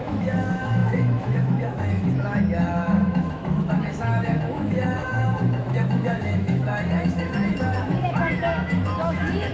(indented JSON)
{
  "title": "Villavicencio, Meta, Colombia - Mercados Campesinos 7 Marzo 2015",
  "date": "2015-03-07 09:10:00",
  "description": "Ambiente sonoro en los Mercados Campesinos que se realizan cada 15 días en el polideportivo del barrio la Esperanza séptima etapa.",
  "latitude": "4.13",
  "longitude": "-73.63",
  "altitude": "441",
  "timezone": "America/Bogota"
}